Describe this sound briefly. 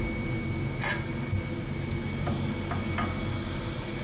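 Scattered sharp metal knocks and clanks from hand tools (pry bar and hammer work) against a car's front suspension as the lower ball joint is worked loose from the steering knuckle.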